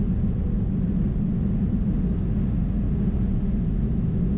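Semi-truck cruising at highway speed, heard from inside the cab: a steady low drone of engine and road noise.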